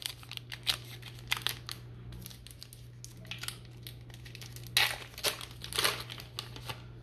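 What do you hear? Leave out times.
Trading-card pack wrapper crinkling and tearing as the pack is opened, in several irregular bursts of crackling.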